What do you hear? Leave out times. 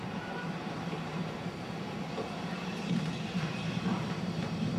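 Loud, continuous rumbling mechanical noise with occasional faint clicks and knocks. It is the soundtrack of a projected video work, heard through the room's speakers.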